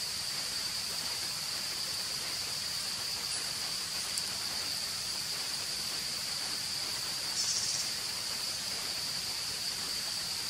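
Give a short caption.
Steady high insect drone.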